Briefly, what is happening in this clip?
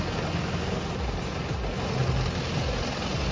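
Vermeer tracked horizontal grinder running under load as its drum grinds a log: a steady heavy engine sound mixed with rough grinding noise.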